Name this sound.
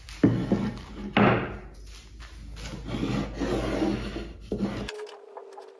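table saw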